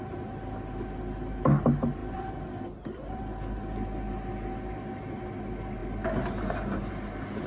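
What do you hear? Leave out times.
Canon LBP 6000 laser printer running with a steady motor whine, just switched on after a new fuser unit was fitted.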